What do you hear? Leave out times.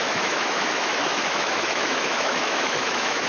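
A shallow, rocky river rushing and splashing over stones in a steady, even flow.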